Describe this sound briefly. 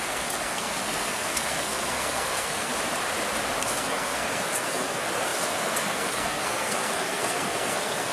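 Steady rushing of a rocky jungle stream, white water running over boulders.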